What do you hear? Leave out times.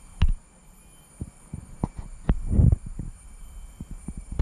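Footsteps through forest undergrowth and leaf litter: irregular thumps and cracks.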